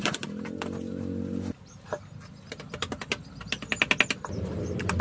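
Metal trowel tapping and scraping against stones and wet cement mortar: a quick, irregular run of sharp clicks and knocks. A low steady hum sounds for the first second and a half and comes back near the end.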